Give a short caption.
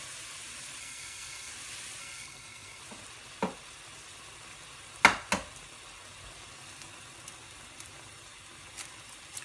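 Instant ramen noodles boiling in broth in a frying pan: a steady bubbling sizzle, with scattered sharp clinks of metal tongs against the pan.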